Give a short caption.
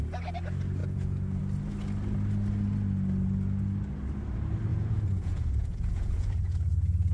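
Off-road vehicle engine running under way, a steady low drone whose pitch steps up and down several times with the throttle.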